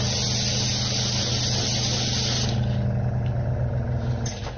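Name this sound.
paint sprayer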